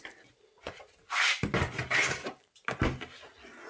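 A large folded paper game map being unfolded and laid flat: rustling and flapping of stiff paper, with two thumps, the louder one a little after two and a half seconds in.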